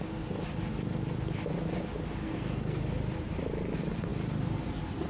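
Domestic tabby cat purring steadily, a low rumble, while its belly is rubbed.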